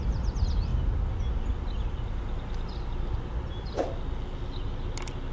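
Steady low rumble of a car's engine and road noise heard from inside the cabin while driving slowly. A few faint high chirps come near the start, and a couple of sharp clicks come about four and a half seconds in.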